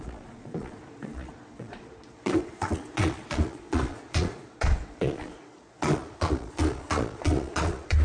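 Footsteps going down a hardwood staircase. The steps start about two and a half seconds in and come at roughly three a second.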